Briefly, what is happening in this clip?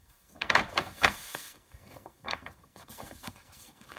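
Paper shopping bag rustling and crinkling as a cardboard shoebox is lifted and slid out of it, in several bursts.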